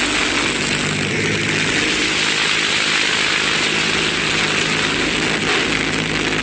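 Six-cylinder Rolls-Royce Continental aircraft engine of the TMC Dumont motorcycle running steadily as the bike rides along.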